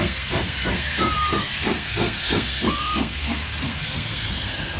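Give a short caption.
Steam locomotive 3526, a C35-class 4-6-0, working past at speed with regular exhaust beats and loud hissing steam, growing louder as it draws level.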